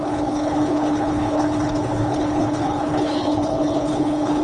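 Bench pillar drill running unloaded: its electric motor and spindle give a steady hum with a few constant tones, the bit not yet cutting.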